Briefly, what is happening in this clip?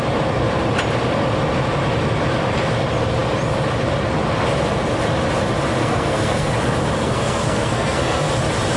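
Train running at speed along the track, heard from the driver's cab: a steady low rumble with a faint steady hum and an occasional faint tick.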